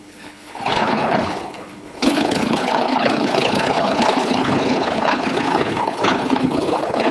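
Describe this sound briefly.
Wood pallet shredder running with a steady hum, breaking into loud shredding noise as pallets are fed in and chewed up.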